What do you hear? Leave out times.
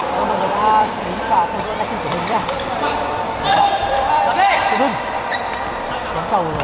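Badminton doubles rally in a large, echoing sports hall: sharp racket hits on the shuttlecock and players' quick footwork on the court, over a steady bed of voices.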